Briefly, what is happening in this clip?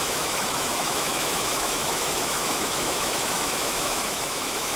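A mountain stream cascading over rocks below a small waterfall: a steady, even rush of water.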